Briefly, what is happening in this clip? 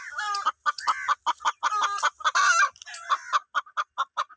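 Domestic hen clucking.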